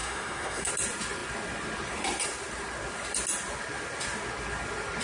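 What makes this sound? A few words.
clicks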